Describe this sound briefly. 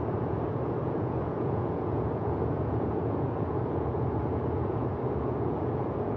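Steady road and engine noise inside a car driving at highway speed.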